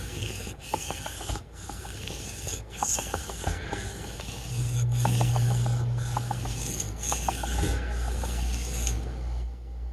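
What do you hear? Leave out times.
Steel knife blade drawn freehand across a wet 20/14-micron sharpening stone: a few light clicks.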